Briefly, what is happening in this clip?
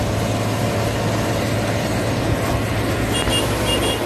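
Truck-mounted microsurfacing machine's engine running steadily with a low hum as it lays slurry.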